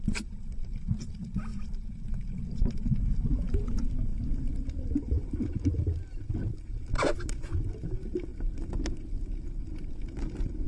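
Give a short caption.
Underwater sound picked up by a camera in its housing: an uneven low rumble of moving water, with scattered sharp clicks and knocks.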